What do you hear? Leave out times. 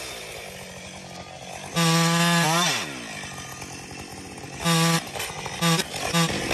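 Two-stroke chainsaw felling a conifer. It is revved up and blipped several times.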